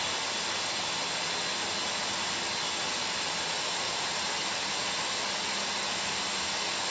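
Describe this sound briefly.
Milwaukee core drill running steadily as it bores a core hole into the wall: an unbroken, even motor whine over a wide noise, with no let-up.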